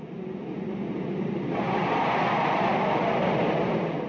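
A long whoosh of noise that swells over about three seconds and fades again near the end, played under a title card as a transition effect.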